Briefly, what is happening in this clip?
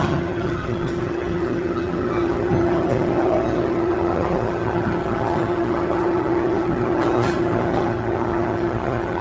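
JR 185 series electric train running, a steady hum under rumbling rail noise.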